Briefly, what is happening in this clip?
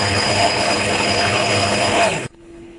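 Hand-held immersion blender running in a pot of cooked red lentil soup, puréeing it.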